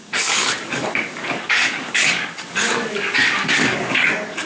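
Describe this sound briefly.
A Cairn Terrier rolling and rubbing itself on a fabric sofa after its bath: irregular bursts of rustling against the upholstery mixed with the dog's breathing.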